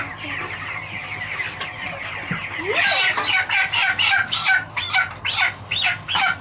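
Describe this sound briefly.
Chickens clucking and calling.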